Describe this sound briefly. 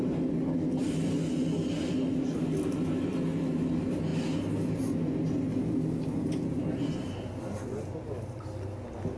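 Inside a Kanto Railway Joso Line diesel railcar, the engine drones steadily as the train runs into a station and slows to a stop.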